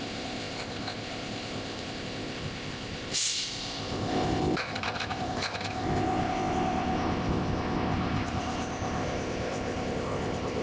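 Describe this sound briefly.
An 18-cavity PET preform injection moulding machine running in production. Its drive gives a steady mechanical hum with two constant tones.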